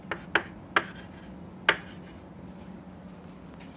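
Chalk tapping and scraping on a chalkboard as dimension ticks and letters are drawn: four sharp taps within about the first two seconds.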